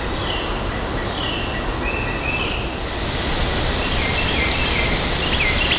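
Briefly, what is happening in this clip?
Woodland ambience.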